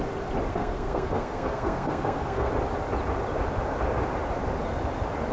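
A train running on rails out of sight: a steady low rumble with scattered, irregular wheel clicks.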